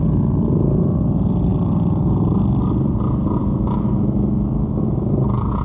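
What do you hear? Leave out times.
ATV engines revving hard as the quads push through deep mud water, the pitch climbing and dropping several times, with mud churning and splashing.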